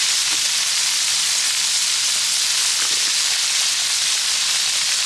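Hot oil sizzling steadily in a large wok as a whole fish deep-fries, an even high hiss of bubbling fat.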